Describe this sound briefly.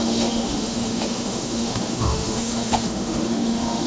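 Close-up eating sounds: chewing and slurping seasoned green onion strands, with small wet mouth clicks, over a steady hiss and a faint low hum.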